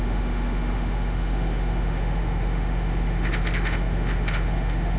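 Light scratching at the gap under a door, a short flurry of scratches about three and a half to four and a half seconds in, over a steady low hum.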